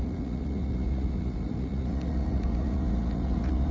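Steady low machinery hum, with a few faint clicks about halfway through and near the end as a USB printer cable's plug is pushed into the port of a handheld maintenance tool.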